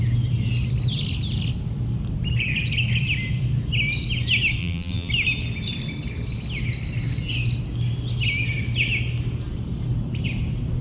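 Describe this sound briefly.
Several songbirds singing and calling over a steady low hum.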